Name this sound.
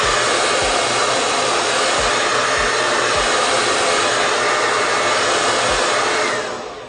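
hair dryer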